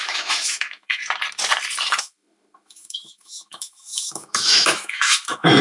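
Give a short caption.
Washi tape being pulled off its roll, torn and pressed onto paper planner pages: short, irregular rustles and tears with a few sharp taps.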